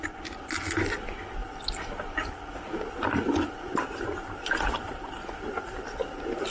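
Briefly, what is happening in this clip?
Water splashing and trickling, with scattered small knocks and clicks.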